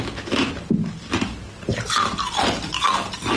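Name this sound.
ice chewing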